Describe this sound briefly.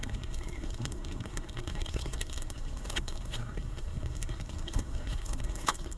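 Close-miked eating sounds: wet chewing and mouth smacking with many small clicks and crackles, as food is picked up and eaten with the fingers.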